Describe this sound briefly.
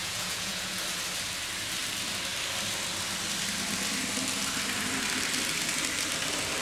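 N-gauge model trains running on a layout: a steady hissing whir of small motors and wheels on the track.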